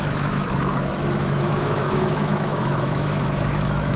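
Dinghy's outboard motor running steadily with an even low hum.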